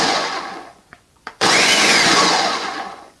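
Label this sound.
blender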